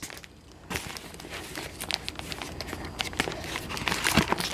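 Taped cardboard toy packaging being pulled and torn apart by hand, crinkling, crackling and tearing. It starts about a second in after a brief lull and keeps going.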